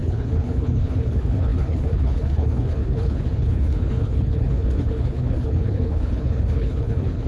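Cabin noise of a Bombardier Innovia APM 100 rubber-tyred people mover running at speed along its concrete guideway: a steady low rumble from the tyres, with a faint steady hum over it.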